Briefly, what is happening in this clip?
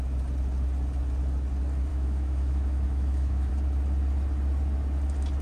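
Toyota Land Cruiser driving, heard from inside the cabin: a steady low engine drone with road noise.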